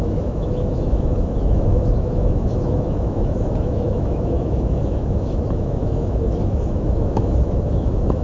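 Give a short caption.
Outdoor ambient noise: a steady low rumble.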